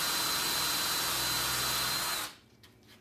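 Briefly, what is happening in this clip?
Craftsman cordless drill with a countersink bit running at steady speed, boring and countersinking a pilot hole in a pine board, with a steady high whine.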